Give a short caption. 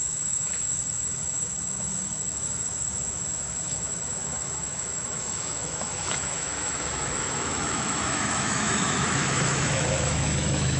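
A motor vehicle's engine running close by.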